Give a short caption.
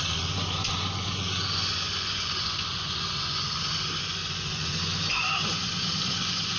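Rock-crawling buggy's engine working as it climbs a rocky slope, running steadily under load with throttle surges.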